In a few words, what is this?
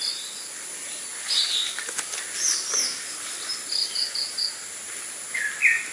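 bird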